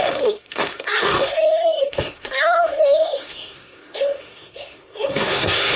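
A young child's high-pitched voice calling out in long, drawn-out cries, three or four of them, with a couple of sharp knocks in between. Near the end, cardboard and plastic wrap rustle as a box is handled.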